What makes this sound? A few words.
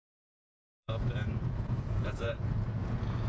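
car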